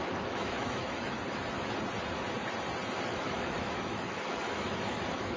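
Steady, loud rush of whitewater in a class III rapid, heard from a raft running through it.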